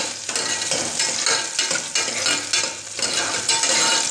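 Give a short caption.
Chopped shallots and green chilli sizzling in hot sesame oil in an aluminium pressure cooker.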